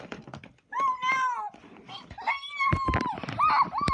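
High-pitched wavering cries: one long one about a second in, another after a short pause, then several short ones in quick succession, with a couple of sharp knocks near the end.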